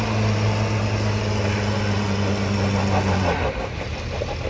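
UAZ off-roader's engine running steadily under load as it climbs a snowy slope. About three and a half seconds in, the engine note drops abruptly and falls back toward a lower, quieter running note.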